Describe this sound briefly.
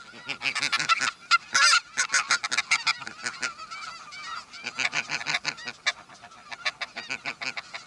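Snow geese honking, with faint distant calling running throughout.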